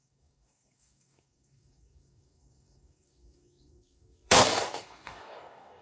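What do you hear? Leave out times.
Five pistol shots from a Smith & Wesson M&P Shield.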